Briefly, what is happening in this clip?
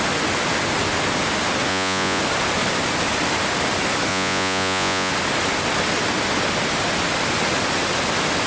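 Waterfall pouring and splashing over rock boulders, a loud, steady rush of water.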